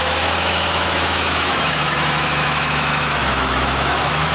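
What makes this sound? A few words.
tractor engine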